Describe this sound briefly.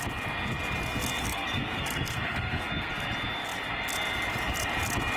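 Jet airliner's engines running loud and steady: a deep rumble with a steady high-pitched whine above it.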